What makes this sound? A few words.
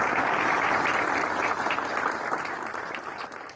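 applause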